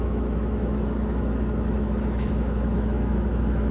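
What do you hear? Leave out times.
Refrigerator-freezer running with a steady low hum.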